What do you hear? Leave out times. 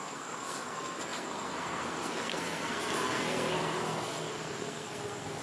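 A motor vehicle's engine passing.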